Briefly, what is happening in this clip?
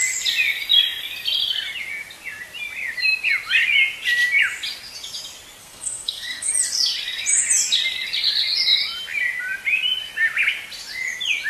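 Birds chirping and calling in overlapping bouts of quick high notes and sweeps, with short lulls between the bouts.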